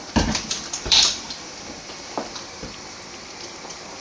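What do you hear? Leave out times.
Plastic lemon-juice squeeze bottle being worked open, its cap opened by mouth.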